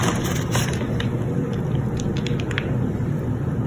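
Shredded cheddar cheese being shaken from its bag and scattered by hand onto a pizza: a faint, light patter with a few soft clicks.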